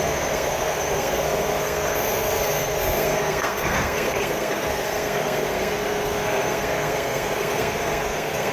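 Steady hum of plastic injection moulding machines running on a sandal-sole production floor. About three and a half seconds in comes a sharp knock, then a couple of lighter ones.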